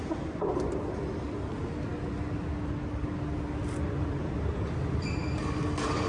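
Badminton rally: a sharp racket-on-shuttlecock hit about half a second in and another near the end, over the steady hum of a large sports hall. Short high squeaks, typical of shoes on the court mat, come in just before the second hit.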